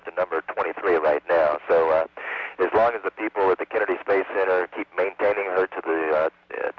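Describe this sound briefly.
A man speaking without pause over a space-to-ground radio link, the voice thin and telephone-like, with a faint steady hum beneath it.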